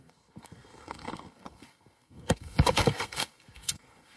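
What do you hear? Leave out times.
Splitting a firewood round with an axe on a chopping block.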